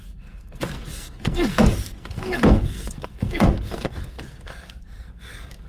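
A man struggling in a tight space, crying out without words amid knocks and thuds against a wall. These come in three loud bursts between about one and four seconds in, then fade to scattered smaller knocks.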